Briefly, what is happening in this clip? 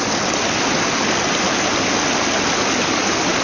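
Muddy stream water pouring over a low dam of logs and brush, a steady rushing cascade.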